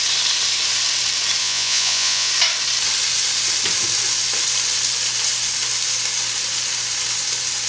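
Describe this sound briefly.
Pieces of snowshoe hare sizzling as they brown in hot olive oil in an enameled cast-iron Dutch oven.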